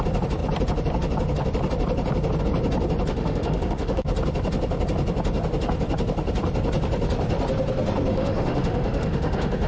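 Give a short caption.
The 15-inch gauge steam train hauled by River Mite running along the line: a steady, unbroken rumble of the train underway, heaviest in the low end.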